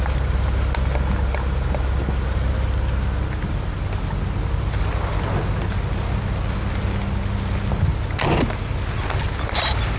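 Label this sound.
slingshot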